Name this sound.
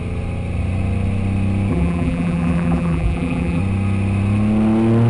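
truck engine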